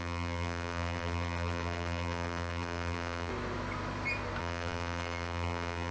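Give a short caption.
Escorts backhoe loader's diesel engine running steadily while the backhoe arm digs and lifts a bucketful of soil.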